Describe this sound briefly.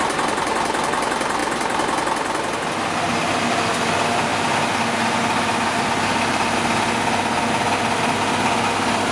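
Old stationary engine powering a belt-driven sawmill, running steadily under no cutting load, with the clatter of the mill's shafts and belts turning.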